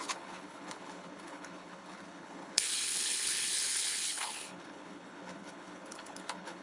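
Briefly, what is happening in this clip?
Three short hissing sprays from a pressurised nozzle.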